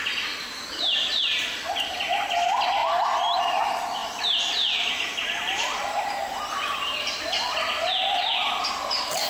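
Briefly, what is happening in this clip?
Tropical forest birds calling over and over with short, falling high notes, over a lower wavering drone that swells and fades several times.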